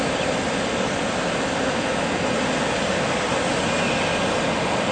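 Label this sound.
jet engine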